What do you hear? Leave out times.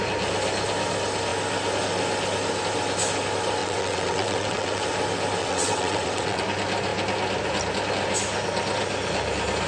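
Metal lathe stopped, with a few sharp clicks and knocks of tooling being handled.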